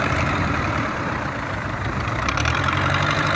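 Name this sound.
boat engine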